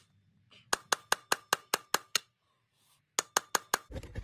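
Quick metallic hammer strikes on a flathead screwdriver, about five half a second in three runs with short pauses, driving its ground edge into a steel motorcycle swing-arm pivot tube to peel the bushing's outer casing off the tube wall. A rougher scuffing noise follows near the end.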